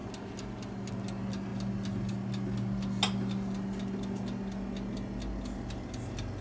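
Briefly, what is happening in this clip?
Mechanical wind-up timer of a running Oster compact countertop toaster oven ticking steadily over a low, even hum from the oven, with a few louder single clicks.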